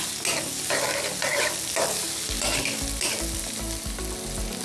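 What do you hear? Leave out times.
Chopped vegetables (onions, green beans, bell peppers) sizzling as they stir-fry in an oiled nonstick wok.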